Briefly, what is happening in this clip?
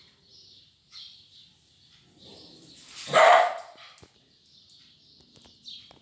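Caged double-collared seedeater (coleiro) giving a scattered run of short, high chip notes as it moves about its cage.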